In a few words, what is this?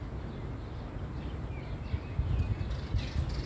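birds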